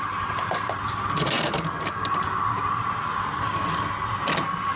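A few sharp clicks and a short rustle as a kiddie ride's plastic steering wheel is handled. A steady hum runs underneath throughout.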